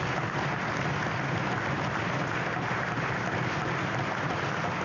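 Applause in a legislative chamber: many people clapping steadily.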